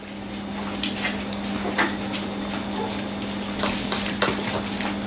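Puppies scrambling and tugging at a towel on a tile floor: claws clicking and tapping irregularly, over a steady low hum.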